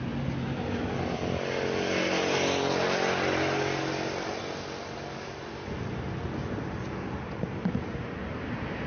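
A motor vehicle passing close by, its engine sound swelling to loudest about three seconds in and then fading. A few sharp knocks sound near the end.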